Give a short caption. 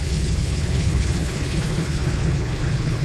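Automatic car wash jets spraying water over the car, heard from inside the cabin as a steady rushing hiss over a deep rumble.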